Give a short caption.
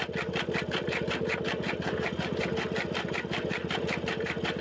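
Small petrol engine running steadily under load, belt-driving a toka flywheel chaff cutter that chops green fodder as it is fed in. It makes a continuous fast, even pulsing.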